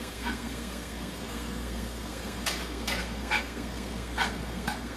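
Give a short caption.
A cooking utensil scraping and clicking against a skillet as ground beef is stirred: about eight irregular strokes over a steady low sizzle of the browning meat.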